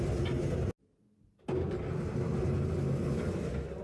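Lift car running between floors: a loud, steady rumble and hum, broken off for about half a second near the middle and dying away near the end.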